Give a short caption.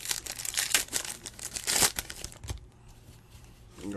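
Foil trading-card pack wrappers crinkling and tearing as packs are opened by hand, in irregular bursts with short quieter gaps between.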